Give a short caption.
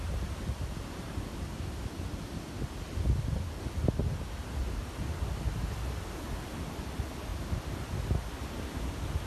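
Krimml Waterfalls, a large mountain waterfall plunging onto boulders, making a steady rushing noise.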